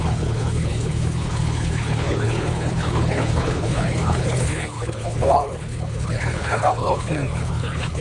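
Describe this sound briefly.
An engine idling steadily with a low drone, under the chatter of people standing around.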